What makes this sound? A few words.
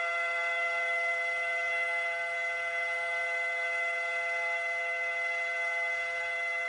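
siren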